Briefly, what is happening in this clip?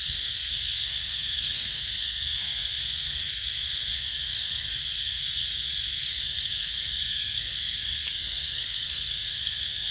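Steady, unbroken drone of an insect chorus holding a high pitch, with a low rumble underneath.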